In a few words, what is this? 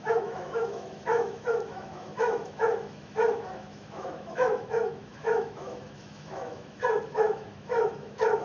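dog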